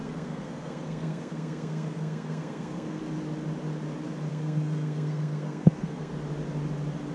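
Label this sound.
mechanical hum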